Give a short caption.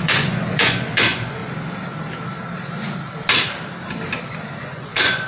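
Hammer blows on a heated metal part of an orange juicer motor, struck to loosen it. About sixteen sharp, ringing strikes come in irregular groups of two to four.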